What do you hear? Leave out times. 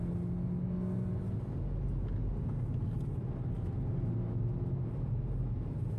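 A 2014 VW Golf VII R's stock turbocharged 2.0-litre four-cylinder engine, heard from inside the cabin, pulling hard in fourth gear.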